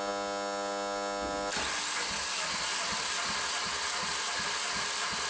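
Bare 1.4 Duratec engine being turned over for a compression test on its fourth cylinder. A steady electric hum gives way, about one and a half seconds in, to a harsher cranking whir with low rhythmic pulses about three to four a second as the cylinders come up on compression.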